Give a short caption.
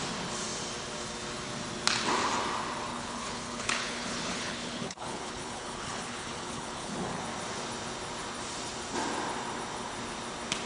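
Plastic hockey sticks knocking a tennis ball and tapping the court floor.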